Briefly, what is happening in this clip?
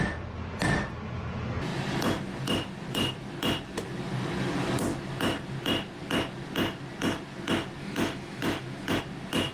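Hand hammer striking a red-hot iron axe blank on an anvil.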